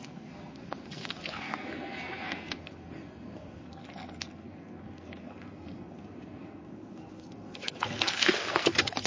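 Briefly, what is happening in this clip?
Water splashing as a hooked spiny dogfish thrashes at the surface beside a small boat.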